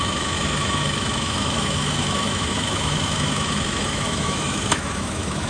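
Screw-press cow dung dewatering machine running steadily, a constant mechanical whir with a few steady tones and a low hum. Two sharp clicks sound about a second apart near the end.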